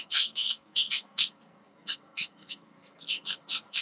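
A small bird chirping: a quick run of short, high chirps in loose groups, with short gaps about halfway through and again near three seconds in.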